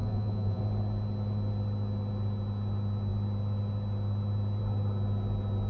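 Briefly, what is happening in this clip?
Cessna 182's piston engine and propeller droning steadily, heard from the cockpit on short final for landing.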